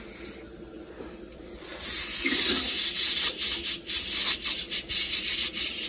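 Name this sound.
air vent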